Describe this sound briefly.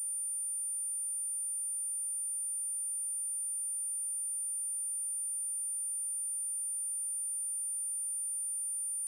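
A pure 9247 Hz sine-wave test tone, one steady high-pitched pitch at constant loudness, played as a speaker test and speaker-cleaning tone.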